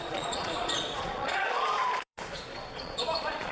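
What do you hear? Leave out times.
Indoor basketball game sound: a basketball bouncing on a hardwood court among players' and spectators' shouting voices, echoing in a large hall.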